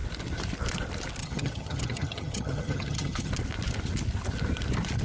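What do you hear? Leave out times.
Tyres rolling over a muddy, leaf-strewn dirt path: a steady low rumble with frequent sharp crackles and clicks as leaves and twigs are run over.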